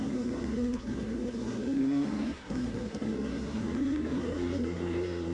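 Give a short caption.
A vehicle engine under way.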